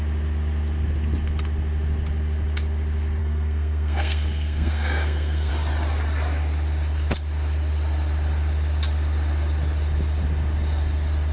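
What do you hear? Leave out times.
Thermal lance burning into a steel shaft.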